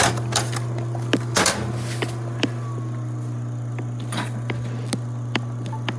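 Knocks and clicks of a multifunction printer's scanner lid and glass being handled, the loudest about half a second and one and a half seconds in, then a few fainter taps, over a steady low hum.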